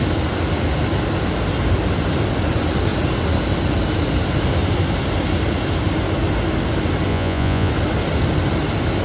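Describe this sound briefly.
Forest waterfall: water falling with a steady, unbroken rush.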